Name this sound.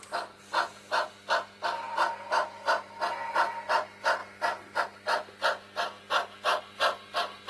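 model train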